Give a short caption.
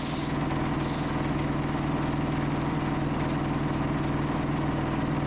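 Scania L113CRL bus's 11-litre six-cylinder turbo diesel running steadily, heard from inside the rear of the bus above the engine.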